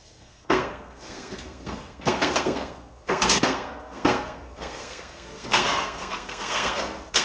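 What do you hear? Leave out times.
Empty 16-inch powder cans being handled and stacked among steel racks: a long, irregular run of clanks and knocks with a short ring after each, as the cans bang against one another and the rack.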